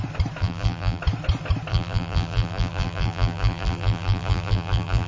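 Single-cylinder diesel engine of a two-wheel hand tractor chugging at a steady, even beat of about five thuds a second as it drives along pulling a trailer.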